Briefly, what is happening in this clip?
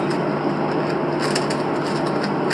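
Steady cabin hum of a Boeing 737 on the ground with its engines idling, heard from a window seat. A few brief scratchy rustles come and go over it.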